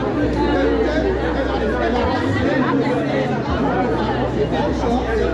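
Crowd chatter: many voices talking at once, none standing out, over a low steady hum.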